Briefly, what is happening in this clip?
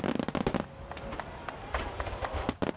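A wide starmine fireworks barrage: aerial shells bursting in rapid, overlapping succession, dozens of bangs and cracks.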